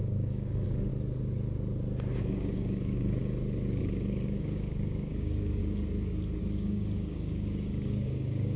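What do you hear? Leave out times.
A steady low engine hum, like a motor running without a break.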